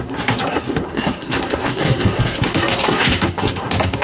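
Nine-week-old puppies gnawing on an upside-down plastic stool: a busy run of small clicks and knocks of teeth and paws on the plastic over a rustle of newspaper, with soft puppy grumbles.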